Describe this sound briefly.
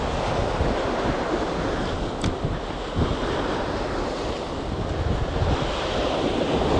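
Sea waves washing in.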